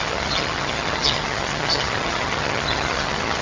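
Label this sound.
rain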